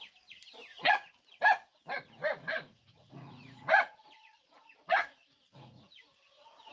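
A young dog barking, several short sharp barks spread over a few seconds, with small birds chirping faintly in the background.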